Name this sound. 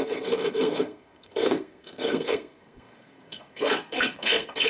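hand file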